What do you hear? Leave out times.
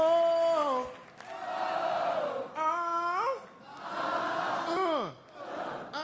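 A man's long wordless vocal cries, some held on one pitch and several sliding down, with an audience cheering and applauding between them.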